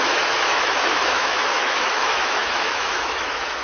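Congregation applauding: a dense, steady clapping that tapers off over the last second.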